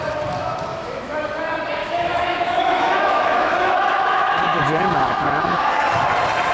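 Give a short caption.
A basketball bouncing on a hardwood gym floor during wheelchair basketball play, with players' voices calling out on the court.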